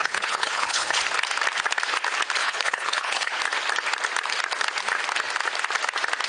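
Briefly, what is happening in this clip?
Audience applauding steadily, many hands clapping together in a large hall.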